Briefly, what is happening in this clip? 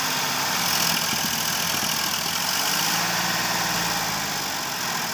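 Sonalika DI-50 tractor's diesel engine working under load as it hauls a loaded trolley through mud.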